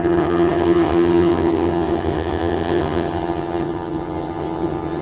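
Electric train's motor whine, a tone that falls slowly in pitch as the train slows, over a low rolling rumble. The whine fades out about three to four seconds in, leaving a low rumble.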